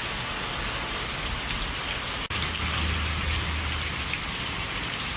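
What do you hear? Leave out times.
Heavy hurricane rain pouring steadily onto a lawn, trees and a brick porch, with a few brief low rumbles.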